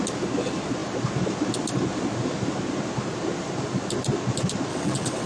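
Computer mouse button clicks, short and sharp, coming in quick pairs a second or two apart, over faint steady hiss. A couple of dull low thumps near the end.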